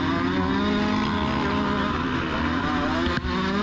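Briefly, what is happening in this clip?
Dirt bike engine running and revving up and down under load over rough ground.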